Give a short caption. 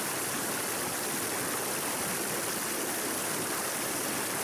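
Stream water flowing in a steady, continuous rush.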